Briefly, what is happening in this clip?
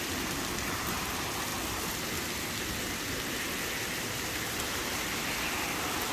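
Hail and heavy rain pelting pavement and a flooded parking lot: a steady, dense hiss with no break.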